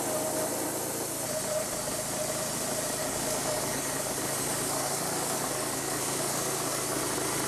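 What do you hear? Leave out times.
Homemade band sawmill cutting through a log: its 6.5-horsepower gas engine runs steadily at speed as the band blade rips the wood, with a thin high whine over the engine for most of the cut.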